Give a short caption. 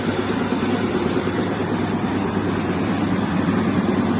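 Electric-motor-driven combined chaff cutter and grain crusher (kutti and barda machine) running with a steady, fast-pulsing mechanical drone.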